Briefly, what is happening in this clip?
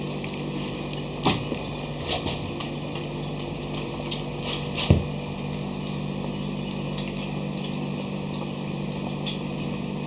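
Schipperke puppies lapping milky food from an enamel bowl: soft wet smacking with scattered sharp ticks.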